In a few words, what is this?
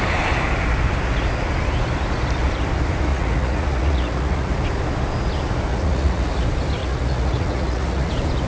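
ambient rumble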